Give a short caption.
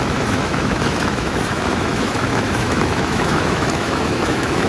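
Steady rain falling, a continuous even hiss of drops.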